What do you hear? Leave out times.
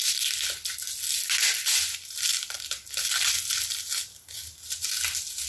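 Plastic packaging crinkling and tearing as a small cosmetic item is unwrapped by hand, in irregular rustling spells.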